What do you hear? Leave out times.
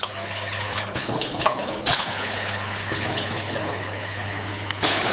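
Automatic screw counting and packing machine running: a steady low hum from its vibrating feeder plates.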